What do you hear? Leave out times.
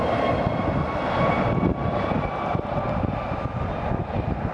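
Twin-engine turboprop aircraft at takeoff power on its takeoff roll: a steady engine and propeller drone with a high whine that rises slowly in pitch.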